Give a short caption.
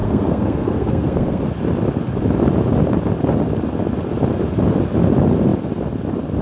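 Wind buffeting the microphone as the vehicle drives along a concrete road, a loud, uneven rumble mixed with the vehicle's road and running noise.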